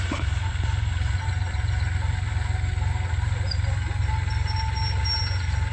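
Tractor engine running steadily at a distance, a low, even rumble.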